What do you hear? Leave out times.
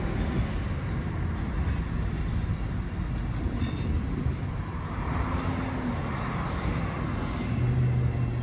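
Road noise heard from inside a moving car.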